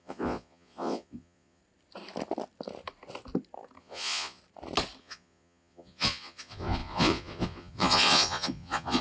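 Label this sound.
hand tool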